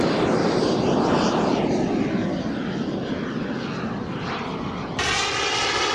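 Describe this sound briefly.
Radio-controlled F-16 model jet flying, its jet engine running loud.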